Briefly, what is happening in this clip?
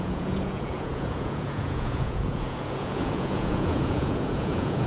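Ocean surf breaking and washing over the boulders of a rock jetty, a steady rushing wash, with wind buffeting the microphone.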